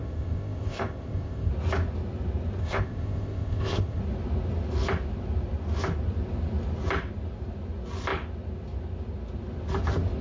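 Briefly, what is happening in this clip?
Kitchen knife slicing radish thin on a wooden cutting board.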